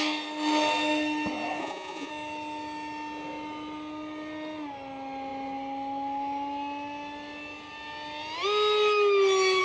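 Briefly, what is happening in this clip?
Electric park jet's Fasttech 2212/6 2700 Kv brushless outrunner motor spinning an RC Timer 6x3x3 three-blade carbon prop.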